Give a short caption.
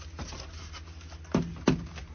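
Hard plastic knocking and clicking as a wiring plug is wiggled and pulled off the back of an old Ford instrument cluster, with the cluster housing bumping the dash. There are several sharp knocks.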